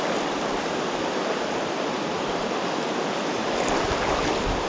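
Fast river water rushing steadily around a wading angler, with low buffeting on the microphone from about four seconds in.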